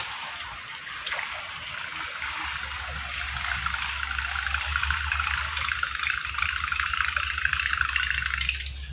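A sharp click as the cast is made, then a buzzbait retrieved across the water surface: its blade churns the water in a raspy, rapidly sputtering buzz for about six seconds, stopping shortly before the end.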